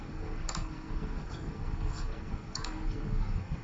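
A few sharp computer mouse clicks: one about a second in and a quick double click near three seconds, over a low steady background rumble.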